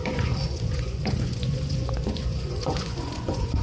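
Chopped almonds and cashews frying gently in ghee in a kadai: a faint sizzle, with a few light taps and scrapes of a wooden spatula stirring the nuts.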